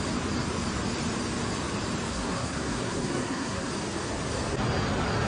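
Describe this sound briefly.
Night ambience: crickets chirping faintly over a steady hiss.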